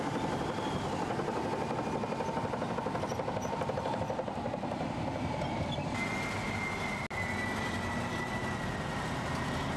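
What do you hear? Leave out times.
Caterpillar 631E wheel tractor-scrapers loading: a heavy diesel engine works hard under load while the bowl's cutting edge scrapes through soil and rock. Loud and steady throughout, with thin squealing tones that come and go over the rumble.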